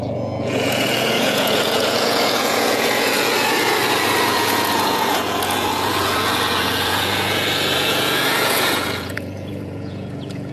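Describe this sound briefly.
1/16 scale RC Stuart light tank running: a steady low motor and gearbox hum under the loud clatter of its tracks and drive on gritty tarmac, with a wavering whine.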